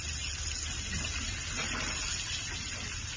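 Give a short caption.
RV kitchen faucet's hot tap running in a steady rush, with the trailer's water pump humming underneath, as the pump pushes the last water out of the hot line until the pink RV antifreeze comes through.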